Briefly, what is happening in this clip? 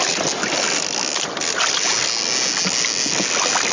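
Choppy sea slapping and splashing against a Hobie Adventure Island kayak's hull.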